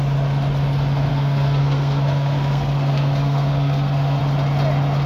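Rice thresher running steadily while threshing, a constant mechanical drone with a strong, unchanging low hum as it blows chopped straw out of its chute.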